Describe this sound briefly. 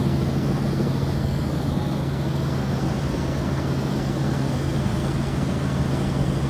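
Helicopter in flight: steady engine and rotor noise with a constant low hum, unchanging throughout.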